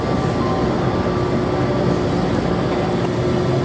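Combustion furnace running during a test firing, with its connected exhaust-gas CO2 scrubber equipment: a loud, steady machine noise with a faint steady hum in it.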